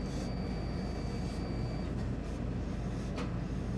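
Hose-fed industrial steam iron pressing a suit jacket: short hisses of steam over a steady machine drone, with a sharper burst a little over three seconds in.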